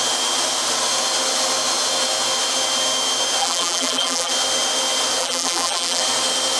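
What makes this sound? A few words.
CNC router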